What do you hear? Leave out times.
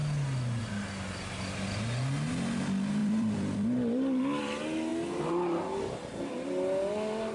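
Lamborghini supercar engine pulling away hard.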